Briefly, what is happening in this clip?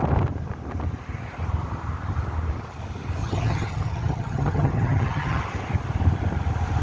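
Wind buffeting the microphone of a moving motorbike, over the low rumble of the ride.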